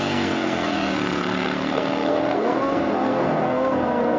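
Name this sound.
motorcycle engine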